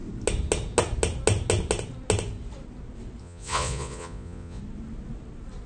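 A steel spoon clicks sharply against a metal vessel while soaked boondi is strained out of its water, in a quick run of clicks about four a second. About three and a half seconds in comes a short wet splash as the boondi drops into the curd.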